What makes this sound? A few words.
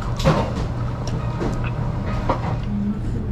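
tableware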